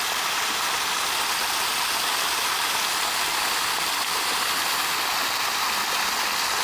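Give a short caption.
Steady rushing hiss like running water, unchanging throughout, with a few faint low knocks.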